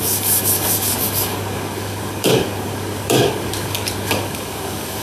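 Plastic stylus rubbing quickly across an interactive whiteboard's glass screen as the writing is erased, then two sharp taps on the screen about a second apart, followed by two fainter taps. A steady low electrical hum runs underneath.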